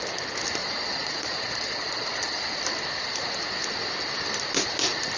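Insects chirping in a steady, high trill with evenly repeating pulses, and two sharp clicks about four and a half seconds in.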